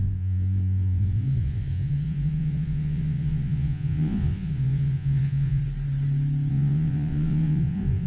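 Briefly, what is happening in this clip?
Car engine being driven hard.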